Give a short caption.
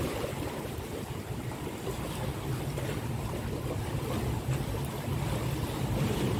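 Gale-force typhoon wind buffeting the microphone in gusts, over choppy harbour water sloshing against a stone seawall.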